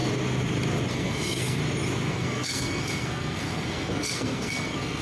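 Eatery ambience: a steady low rumble with a few short clinks of tableware scattered through it, the sharpest a little past two seconds in.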